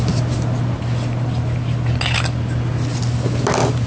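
Two short rustles of paper being handled, a hand touching a notebook page, the second near the end sharper and louder, over a steady low hum.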